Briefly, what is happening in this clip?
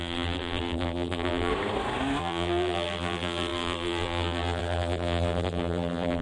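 Several Formula One cars driving past at low speed, their engines running at fairly low revs.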